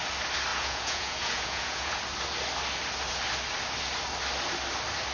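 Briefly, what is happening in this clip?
Steady rushing of a waterfall, with a few brief splashes standing out.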